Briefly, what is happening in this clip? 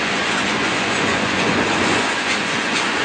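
Freight train of tank cars rolling past, steel wheels clacking over the rail joints.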